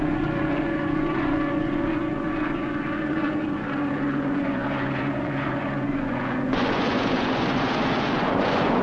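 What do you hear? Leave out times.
Propeller fighter aircraft engine drone, a steady hum with a slowly sagging pitch.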